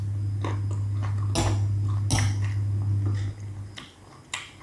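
A metal spoon clicking a few times against a glass bowl, with faint chewing, over a steady low hum that cuts out about three and a half seconds in.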